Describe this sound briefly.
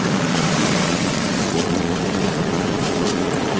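A fishing boat's engine running steadily under a constant rushing noise.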